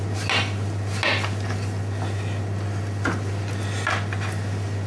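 A knife and lamb cutlets knocking on a plastic cutting board as they are handled: four sharp clacks, the two loudest within the first second and a half, over a low steady hum.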